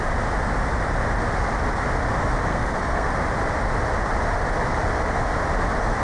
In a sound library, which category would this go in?
Soundscapes > Nature